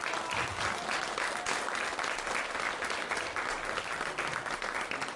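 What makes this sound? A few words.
audience applause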